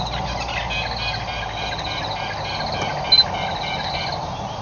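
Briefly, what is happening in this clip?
Outdoor wildlife ambience.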